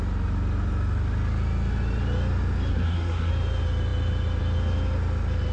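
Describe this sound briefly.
ATV engine running as the quad crawls over a rough, muddy forest trail, with a steady low rumble and its pitch rising and falling gently as the throttle changes.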